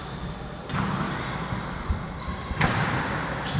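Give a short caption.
Squash rally.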